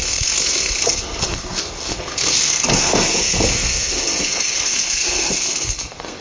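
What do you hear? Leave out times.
A gravel bike being wheeled over rough ground and handled, its rear freewheel ticking, with irregular rattles and knocks from the bike, under a steady high hiss.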